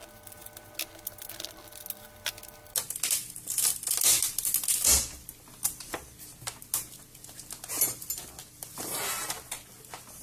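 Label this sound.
power tool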